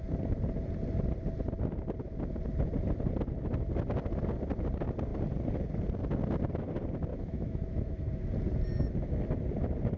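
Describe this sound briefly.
Powered paraglider's engine and propeller running steadily in flight, a constant drone with a steady pitch, mixed with heavy wind noise on the microphone.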